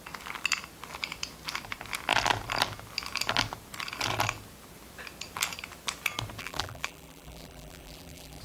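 Cold butter cubes sliding and tumbling from a small glass bowl into flour in a glass mixing bowl: a quick run of light clicks and taps on the glass. Near the end these give way to a soft rustle of fingers starting to rub the butter into the flour.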